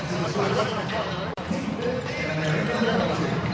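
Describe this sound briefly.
Basketball court audio: a ball bouncing on the hardwood floor over a steady crowd-like murmur.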